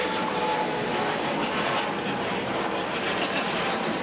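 Steady, loud outdoor background roar with a few faint ticks.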